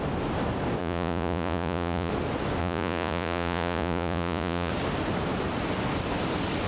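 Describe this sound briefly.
Dirt bike ridden at speed, its engine running under a heavy, steady rush of wind buffeting the camera microphone.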